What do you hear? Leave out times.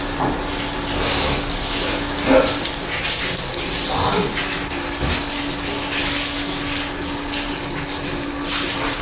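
Pan of Assamese boiled dal with taro and elephant apple simmering: a steady watery bubbling hiss.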